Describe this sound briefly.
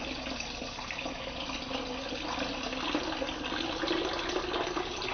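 Water pouring in a steady stream from a plastic gallon jug into a large glass measuring cup, filling it.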